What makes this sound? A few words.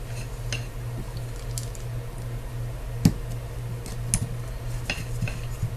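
fishing reel spool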